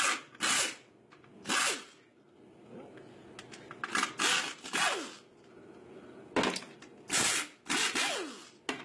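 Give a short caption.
Power drill with a socket spinning out the transmission oil pan bolts in a dozen or so short bursts, the motor winding down after several of them.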